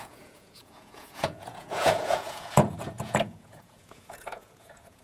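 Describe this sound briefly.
Air filter element and end cover being handled and fitted into the Liebherr R942HD excavator's air filter housing.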